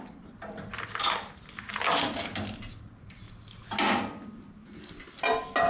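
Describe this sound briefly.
Irregular metallic clanks and rattles as old wiring and parts are worked loose and pulled out of the John Deere AMT 600's steel engine bay: a string of separate sharp knocks.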